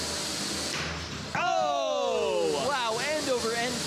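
A commentator's loud, drawn-out falling 'ooooh' breaks in about one and a half seconds in, followed by quick excited exclamations. Before it there is only low arena noise with a couple of short knocks.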